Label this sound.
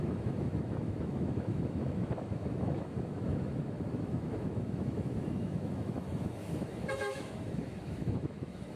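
motorcycle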